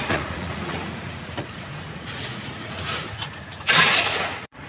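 A motor engine running steadily amid street noise, with a louder rushing noise about four seconds in and a brief abrupt cut just after it.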